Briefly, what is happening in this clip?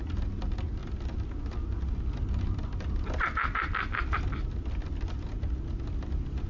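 Vape crackling during two inhales.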